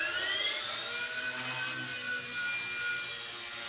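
WLtoys V988 Power Star 2 micro RC helicopter's electric motors and fixed-pitch rotor spooling up for takeoff: a whine that rises for about the first second, then holds steady with a high rotor hiss as it lifts off and flies.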